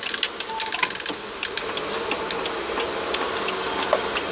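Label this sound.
turn signal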